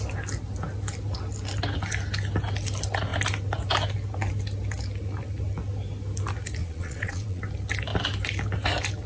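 Shih Tzu chewing small pieces of food taken from a hand: faint, irregular clicks of chewing and biting.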